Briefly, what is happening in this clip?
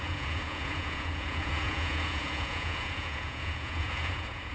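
Motorcycle riding at a steady cruising speed, heard from a camera on the bike: a constant low engine drone under a wash of wind rushing over the microphone.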